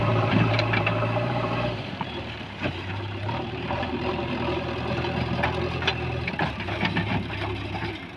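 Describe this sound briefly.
JCB backhoe loader's diesel engine working under load.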